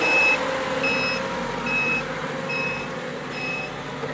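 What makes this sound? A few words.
backup alarm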